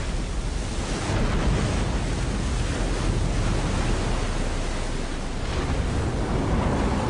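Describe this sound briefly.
A sudden loud rush of water and spray as an Airbus A320 airliner belly-lands on a river and skids across the surface.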